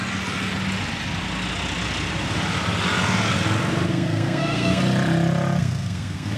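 Motorcycles passing close by on a street, the engine noise building to its loudest about five seconds in, then dropping away.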